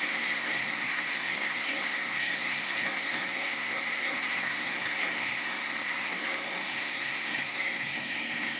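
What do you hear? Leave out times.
Large log band saw running steadily with a high whine as its blade cuts lengthwise through a big log.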